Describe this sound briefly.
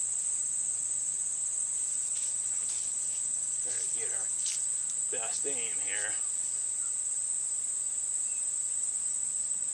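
Insects trilling steadily outdoors, a continuous high-pitched drone.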